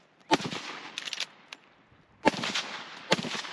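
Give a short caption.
Lever-action rifle fired in quick succession.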